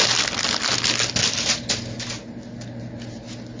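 Thin clear plastic bag crinkling and rustling as a bundle of embroidery floss is pulled out of it. The crackle is busiest in the first couple of seconds, then thins to a few soft rustles.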